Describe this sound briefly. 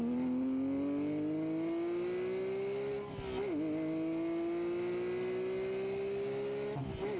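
Porsche 997 GT3 RS's 3.8-litre flat-six engine through a Cup race exhaust, heard right at the tailpipes under hard track driving. The pitch climbs under acceleration, holds high for long stretches, and drops sharply with a short break at each of several gear changes.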